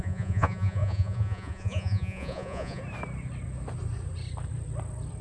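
Scattered bird chirps, several short falling whistles, with a few faint clicks over a steady low rumble.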